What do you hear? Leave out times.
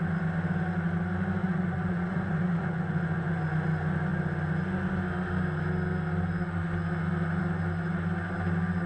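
DJI Phantom quadcopter's electric motors and propellers humming steadily in flight, heard from the GoPro mounted on it in its waterproof housing; the pitch drifts slightly up and down as the throttle changes.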